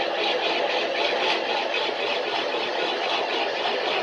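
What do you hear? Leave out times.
A 1960s jig boring machine running, its spindle working a truck wheel hub, giving a steady mechanical noise with a fast, even rattle.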